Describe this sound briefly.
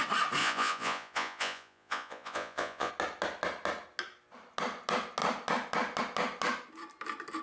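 Hand saw cutting into a hardwood block with rapid back-and-forth strokes in several runs, broken by brief pauses. The cuts are the kerfs for the knuckles of a replacement wooden hinge.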